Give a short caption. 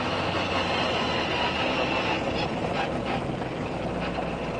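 Cabin sound of a Jem KII's 998cc Mini Cooper A-series four-cylinder, with Weber 40 carburettor and straight-cut transfer gears, running under load on the road. The engine note shifts a few times as the revs change, over a steady high gear whine.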